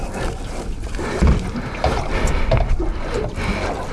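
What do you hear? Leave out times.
Water slapping and sloshing against a small aluminium boat, with scattered sharp knocks and thumps on the hull.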